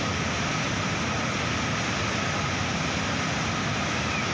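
A flooded river in spate rushing steadily, fast muddy floodwater surging past a bridge.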